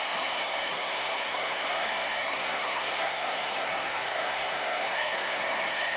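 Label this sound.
leaf blower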